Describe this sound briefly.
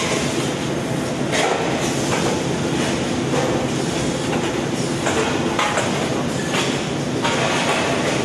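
Steady running din of a rotor aluminium die-casting machine.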